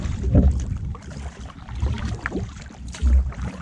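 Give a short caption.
Kayak paddling: paddle strokes and water splashing against the kayak's hull. Under them is a low, gusty rumble of wind on the kayak-mounted camera's microphone.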